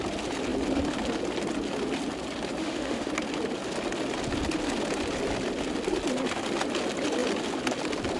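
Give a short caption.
Many racing pigeons cooing at once in stacked transport crates, a steady dense sound with no break. A few short high chirps come through now and then.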